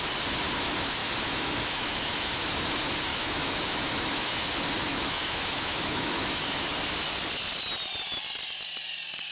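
Large electric angle grinder grinding steel pieces off a go-kart frame: a loud, steady grinding noise. About seven and a half seconds in it comes off the metal and winds down with a falling whine.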